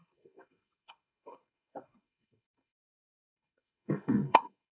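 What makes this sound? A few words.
voice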